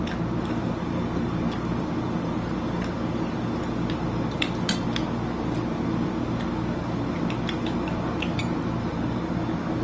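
A person chewing a small bread roll, with scattered short mouth clicks and smacks, the strongest a few together about four to five seconds in. A steady low room hum runs underneath.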